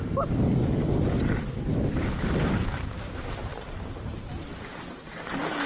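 Wind buffeting the microphone and skis hissing and scraping over snow on a downhill run, with a short wavering tone near the end.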